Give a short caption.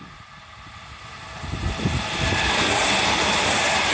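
JR Central electric commuter train passing close by, its wheels running on the rails.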